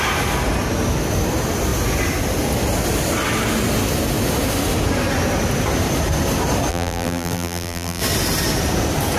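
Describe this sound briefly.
Steady indoor shopping-mall ambience.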